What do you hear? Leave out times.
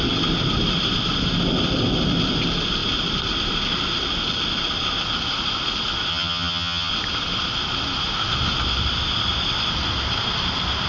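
Distant thunder rumbling low.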